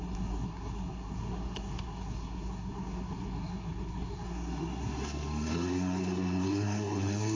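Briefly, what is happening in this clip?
Caterpillar D4C LGP crawler dozer's diesel engine running.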